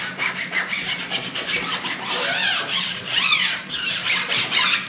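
A cloth rubbing back and forth over adhesive vinyl on a stretched screen-printing mesh, pressing the stencil down so it sticks: a steady run of scratchy strokes with squeaking now and then.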